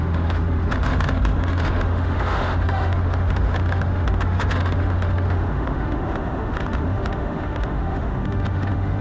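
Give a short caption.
Car engine running as the car drives along an open road.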